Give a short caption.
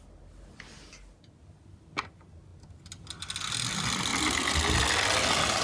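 A diecast toy police van being handled: a string of sharp clicks and clacks as its plastic doors and parts are worked and it knocks against the box.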